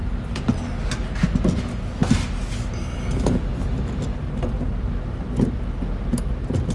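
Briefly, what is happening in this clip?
Scattered metallic clicks and clinks of a socket, extension and small ratchet handled and fitted onto a power antenna's mounting nut.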